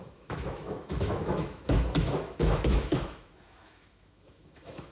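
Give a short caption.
Bare hands and feet thumping on an inflatable air track mat during a tumbling skill: a few soft steps.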